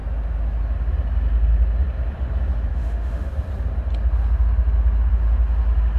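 Diesel locomotives of a freight train running in the distance: a steady low rumble.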